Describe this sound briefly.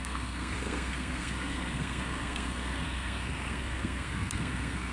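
Grimme Varitron 470 Terra Trac self-propelled potato harvester running steadily while lifting potatoes: an even low engine drone with a steady hum, and scattered short clicks and rattles.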